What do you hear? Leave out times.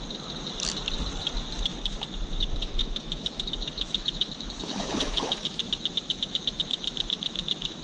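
Night chorus of frogs and insects.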